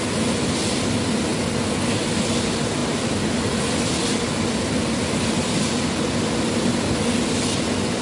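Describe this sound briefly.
Vacuum cleaner motor running with a steady hum as its nozzle is worked over a foam mattress.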